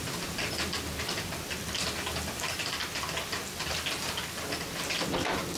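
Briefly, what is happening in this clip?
Rain during a thunderstorm, pattering and dripping as a scatter of small ticks.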